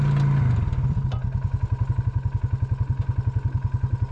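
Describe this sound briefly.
Polaris Sportsman ATV engine running while plowing snow.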